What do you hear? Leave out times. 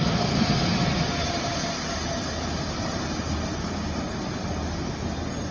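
Sikorsky S-76C's twin Turbomeca Arriel 2S2 turboshaft engines winding down at shutdown.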